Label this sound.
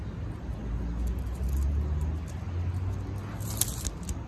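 cat claws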